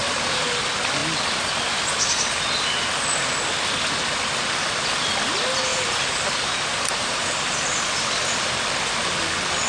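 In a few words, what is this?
ambience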